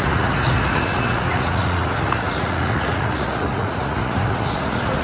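Steady city street noise of road traffic, with a low hum running underneath.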